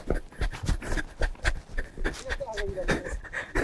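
A motorcycle rider panting hard right at a helmet-mounted microphone, in quick uneven breaths, with a short voiced groan about two and a half seconds in.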